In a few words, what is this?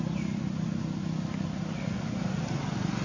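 vehicle engine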